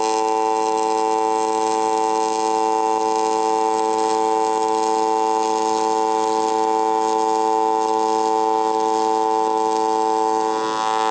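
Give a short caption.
AC TIG welding arc on aluminum plate, a steady buzz as a fillet weld is run along a lap joint.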